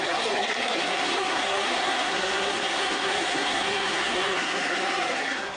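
Food processor motor running at speed, its blade chopping onion and garlic in the bowl, for about six seconds; then it is switched off and spins down, its pitch falling as it fades.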